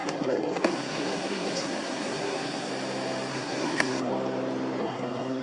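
Camera zoom motor whirring for about three seconds as the lens zooms out from a close-up to a wide shot, starting and ending with a click, over a steady low electrical hum.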